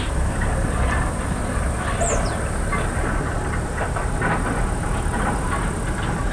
Unieszewo, Pole-Las - Distant village from forest
Vilage sounds heard from far distance at begining of forest.
Poland, 14 September